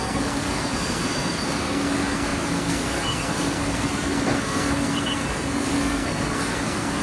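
Steady whir and hum of a row of running Panasonic NPM pick-and-place machines placing surface-mount components on circuit boards. A low drone comes and goes, with faint ticks and a few short high tones.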